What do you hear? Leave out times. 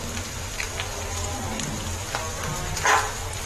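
Boiled egg pieces and chana dal frying faintly in oil in a non-stick pan, with a spatula stirring and scraping through them in small clicks.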